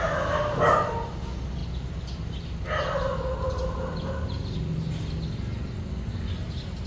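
Two drawn-out animal calls that fall in pitch, the first near the start and the second about two and a half seconds in, each lasting about a second, over a low steady rumble.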